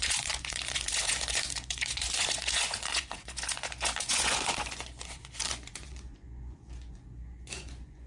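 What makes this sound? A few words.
card pack wrapper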